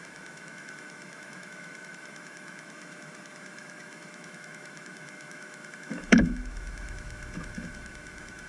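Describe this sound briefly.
Steady faint hiss with a thin, steady high tone.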